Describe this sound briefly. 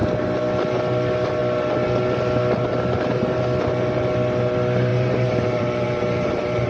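Outboard motor of a small fibreglass fishing boat running steadily under way, with wind and water noise around it.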